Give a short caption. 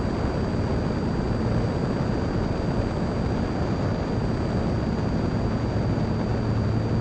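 Parkzone Radian glider's brushless electric motor and propeller running under power, heard from on board.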